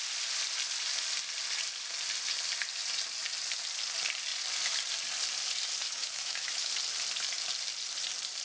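Marinated chicken drumsticks shallow-frying in hot oil in an iron kadai: a loud, steady sizzle with fine crackling.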